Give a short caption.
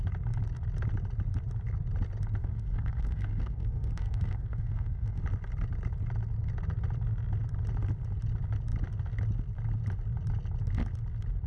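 Bicycle riding uphill over cobblestones: a steady low rumble with a dense rattle of small knocks from the stones.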